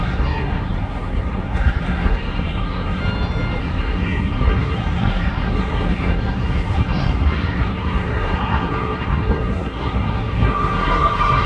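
Outdoor city ambience: a steady low rumble, with short faint voices and calls scattered through it.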